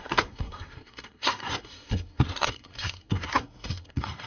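Packaging crinkling and tearing, a series of sharp irregular crackles, as a sealed box of trading card packs is opened.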